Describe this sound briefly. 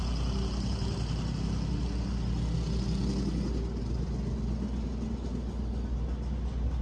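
Street traffic: a motor vehicle's engine running close by, a steady low rumble.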